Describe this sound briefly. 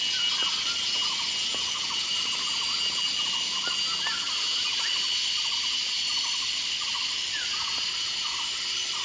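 Forest insect chorus: a steady, shrill, high buzzing that continues without a break, with many short chirping calls scattered underneath it.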